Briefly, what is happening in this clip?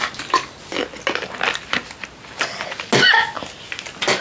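Short coughs and small mouth and swallowing noises from a boy reacting to a piece of raw garlic in his mouth.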